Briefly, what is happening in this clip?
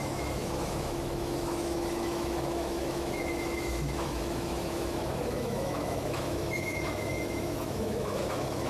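Gym room noise: a steady low rumble and hum.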